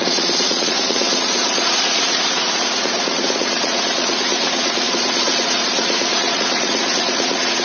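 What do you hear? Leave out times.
Circular rip saw on a home-made saw bench, driven by a small stationary engine, ripping a long plank lengthwise. The engine runs steadily under the hiss of the blade cutting through the wood. The hiss changes in tone a few times as the board is fed through.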